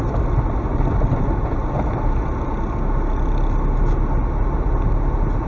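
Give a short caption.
Car driving slowly over a rough, stony dirt track, heard from inside the cabin: a steady low rumble of engine and tyres.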